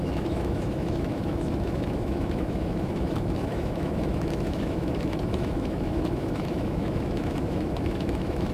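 Steady low rumble of a classroom ambience track, with a few faint scattered clicks.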